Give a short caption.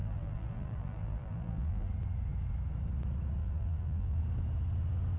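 Motorcycle engine running at road speed, heard from a camera mounted on the bike.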